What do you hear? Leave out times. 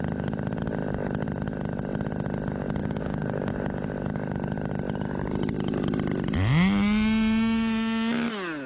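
Redbeard-ported Husqvarna T540 XP Mark III top-handle chainsaw running at a steady idle.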